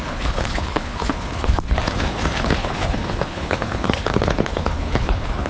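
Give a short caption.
Raindrops tapping on an umbrella overhead: irregular sharp taps over a steady hiss of rain.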